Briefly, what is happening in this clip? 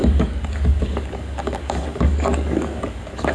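Hands gripping and working at the tight-fitting lid of a rigid cardboard box: scattered scrapes, taps and rubbing of cardboard against fingers.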